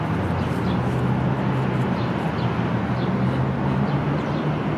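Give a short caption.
Steady hum of distant road traffic, with faint short ticks scattered over it.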